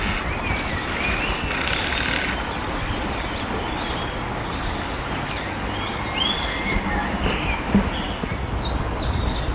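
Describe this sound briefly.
Birds singing over a brook: series of short, high, falling notes in repeated phrases, over a steady rush of flowing water and low wind rumble on the microphone.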